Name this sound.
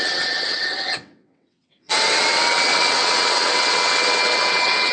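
cordless drill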